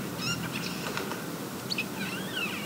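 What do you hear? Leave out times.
Eurasian jay giving a faint, rambling run of short, varied chirps, clicks and gliding whistles.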